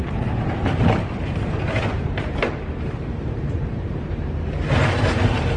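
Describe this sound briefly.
Wooden pallet boards knocking and scraping against a metal drum as they are laid across its top, in three spells of clatter.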